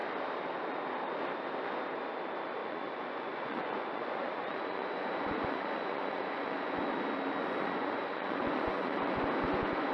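Onboard audio of an E-flite Air Tractor 1.5m RC plane in flight: a steady rush of wind and propeller noise with the thin whine of its electric motor, which rises slightly in pitch about four and a half seconds in. From about halfway, wind buffets the microphone with low thumps.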